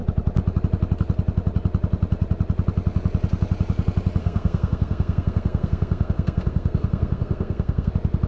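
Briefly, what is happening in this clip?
Yamaha SR400's air-cooled single-cylinder four-stroke exhaust through a Goods Tapered Cone slip-on muffler, idling with an even beat at a standstill.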